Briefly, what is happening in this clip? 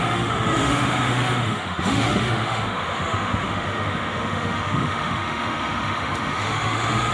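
Komatsu D85E-SS crawler bulldozer's diesel engine running steadily as the dozer climbs the ramps onto a lowbed trailer, with a steady whine above the engine note.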